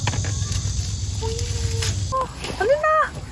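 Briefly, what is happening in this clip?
Beef steak sizzling on a wire grill over a charcoal fire pit.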